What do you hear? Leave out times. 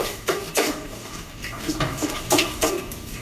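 Cotton or nylon toilet bowl swab plunged up and down in a toilet bowl.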